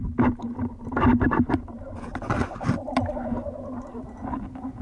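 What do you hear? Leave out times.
Speargun fired underwater.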